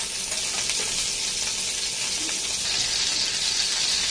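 Pointed gourds (potol) shallow-frying in hot oil in a pan: a steady sizzle.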